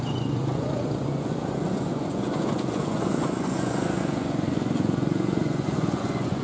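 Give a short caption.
Motorcycle engines idling steadily.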